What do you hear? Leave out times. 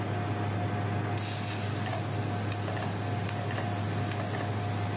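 TIG welding arc on the runners of a turbocharger exhaust manifold, reinforcing the cracked factory welds from the outside: a steady hiss with a low hum and a faint steady tone.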